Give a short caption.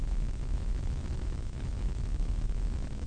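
Airliner's turbofan engines at takeoff thrust and the wheels running down the runway, heard from inside the cabin as a steady deep rumble with a few heavier jolts.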